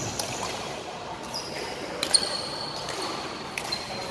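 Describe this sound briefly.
Badminton rally: court shoes squeaking on the sports-hall floor as the players move, with a few sharp racket strikes on the shuttlecock.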